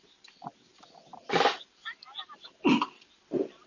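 Brief, scattered snatches of people's voices over a live-stream connection, with short pauses between them and a short noisy burst like a cough about one and a half seconds in.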